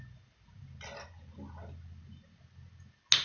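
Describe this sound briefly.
Plastic K'nex rods and connectors clicking and snapping together by hand, with pieces knocking on a wooden table.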